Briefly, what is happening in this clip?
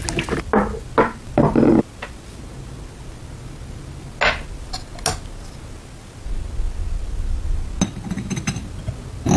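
Steel parts of a Wilton bullet vise being handled and fitted during reassembly: scattered metal clinks, knocks and scrapes.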